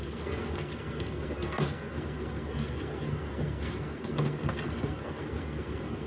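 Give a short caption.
Small toy puzzle pieces being handled and fitted together: light scattered clicks and taps.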